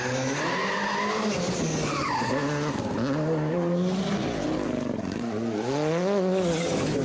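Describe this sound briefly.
Rally cars' engines revving hard, the pitch climbing and dropping again and again through gear changes and lifts, with tyres squealing and skidding as the cars slide through bends.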